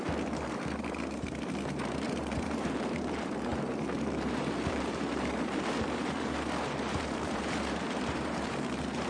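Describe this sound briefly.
Wind buffeting the phone's microphone on a moving motorcycle, a steady rush of air with the motorcycle's running noise underneath.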